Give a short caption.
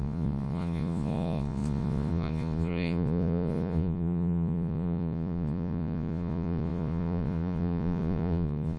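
Audi S3 8V's turbocharged four-cylinder engine and resonator-deleted exhaust heard from inside the cabin at motorway speed, with the gearbox in sport mode.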